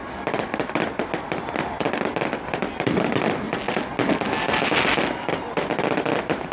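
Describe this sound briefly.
Aerial fireworks bursting in rapid succession: a dense, unbroken run of bangs and crackles.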